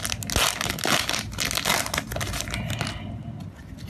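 Crinkling of a foil trading-card booster pack wrapper being handled. It comes in several loud bursts over the first two seconds, then dies down to light rustling.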